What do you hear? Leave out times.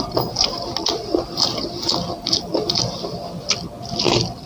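Close-miked eating sounds of boiled sweet corn on the cob.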